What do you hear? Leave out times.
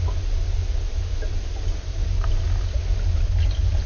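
River current heard underwater through the camera housing: a steady, muffled low rumble of flowing water.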